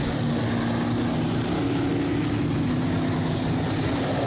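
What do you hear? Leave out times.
A field of Sportsman modified race cars lapping a dirt oval, their engines blending into a steady, overlapping drone.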